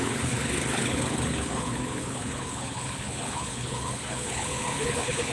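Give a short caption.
Truck engine idling steadily, heard from inside the cab.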